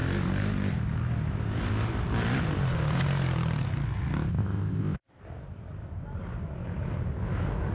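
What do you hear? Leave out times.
Racing ATV engines revving up and down, with overlapping engine notes rising and falling.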